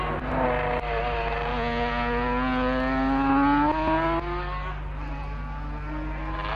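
Racing sidecar outfit's engine at full throttle, its note climbing steadily as it accelerates. The sound fades, then another outfit comes up loud near the end.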